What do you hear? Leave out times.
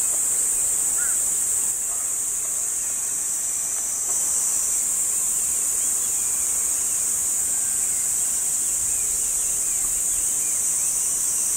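Steady high-pitched insect chorus, a continuous shrill drone of singing insects from the surrounding grassland.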